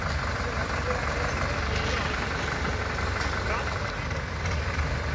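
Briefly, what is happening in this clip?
Diesel tractor engines running steadily at idle and low speed, a continuous low hum.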